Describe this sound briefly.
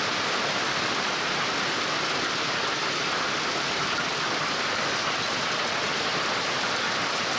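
Hailstorm: hail and heavy rain pelting down on a wooden veranda and its surroundings, a loud, steady, dense hiss with no single impacts standing out.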